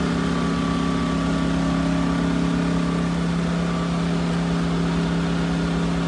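Taiwan Power GT2000W 79cc portable inverter generator running at a constant speed, a steady, even engine hum.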